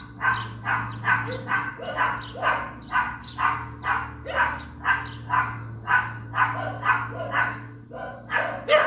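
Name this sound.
dog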